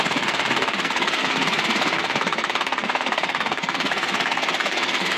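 Robinson R22 helicopter in powered flight, heard through the cockpit headset intercom: the steady, rapid even pulsing of the main rotor and engine.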